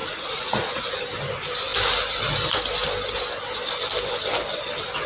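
Close-miked eating sounds: a person biting and chewing raw lettuce, heard as a few sharp, crisp crunches and clicks spaced a second or so apart. A faint steady hum runs underneath.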